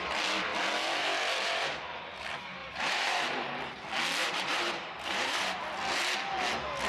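Monster truck's supercharged V8 engine revving hard in repeated surges as the truck charges and launches over a dirt jump.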